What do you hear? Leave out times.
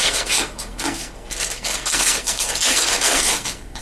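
Opening a Star Wars Masterwork trading-card mini box and its foil-wrapped pack by hand.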